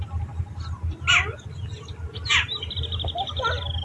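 Birds calling faintly: two short, sharp calls about a second apart, then a quick trill near the end, over a low rumble of wind.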